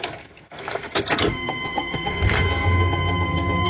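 Ignition keys jangling, then the 1995 Chevrolet Suburban K1500's engine starts about one and a half seconds in and settles into a steady idle, with a thin high steady whine over it.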